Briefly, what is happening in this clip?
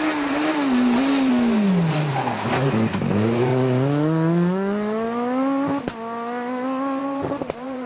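Rally cars at racing speed, a Renault Clio S1600 among them: engines revving high, with the pitch dropping as they brake and downshift for corners and climbing again as they accelerate hard through the gears.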